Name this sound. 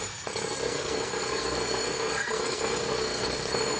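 jackhammer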